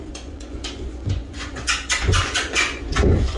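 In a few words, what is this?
puppy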